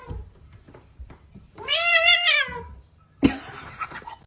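Domestic cat meowing: one long, drawn-out meow about two seconds in, then a sudden noisy sound lasting about a second near the end.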